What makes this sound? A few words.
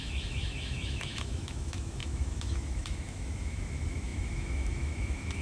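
bird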